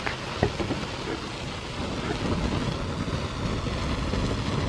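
Acetone-soaked polystyrene slime burning in open flames: a steady low rushing rumble with a few sharp crackles in the first second, growing a little louder about two seconds in.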